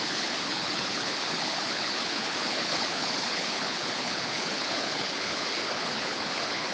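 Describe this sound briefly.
River in flood: fast, muddy whitewater rushing in rapids, a steady loud rush of water.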